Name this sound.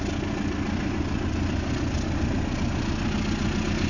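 diesel locomotive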